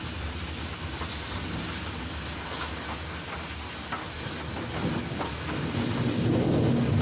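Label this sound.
thunderstorm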